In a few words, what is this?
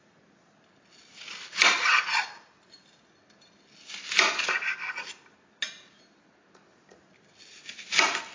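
knife cutting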